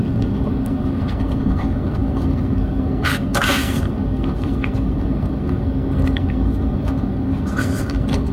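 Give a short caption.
Hands handling a potted orchid cutting, its soil and bark chips: a handful of short rustles and scrapes over a steady low room hum.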